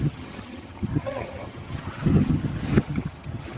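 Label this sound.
wind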